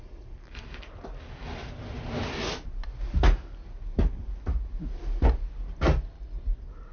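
A rustling swell, then about six heavy, uneven footsteps on a wooden floor.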